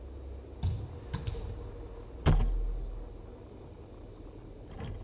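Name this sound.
football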